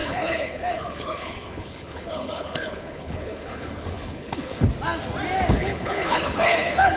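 Shouting from the boxing crowd and corners, with two dull thuds about four and a half and five and a half seconds in, the second the louder: blows landing or feet on the ring canvas.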